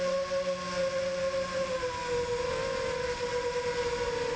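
Steady high whine of a radio-controlled FPV model's electric motor, picked up by its onboard camera's microphone, dipping slightly in pitch about two seconds in, over a rough rumble.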